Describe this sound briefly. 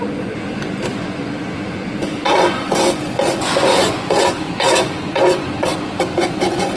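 Metal tools scraping through granular welding flux and working at the stuck slag on a fresh submerged-arc weld bead on a steel plate.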